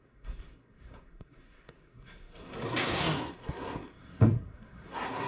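The room's window being slid open: two long sliding scrapes with a sharp knock between them.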